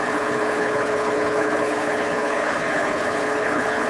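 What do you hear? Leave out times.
A standing LGB model RhB electric railcar's standstill sound, a steady electric hum made of several held tones.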